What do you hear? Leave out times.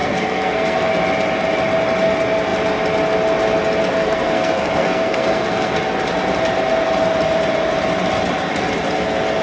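O-gauge model diesel train running on layout track, a steady rolling rumble of wheels on rails under a motor whine that wavers and drops in and out.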